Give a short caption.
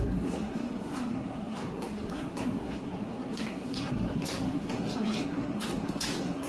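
Close-up eating sounds: wet chewing and smacking with irregular small clicks.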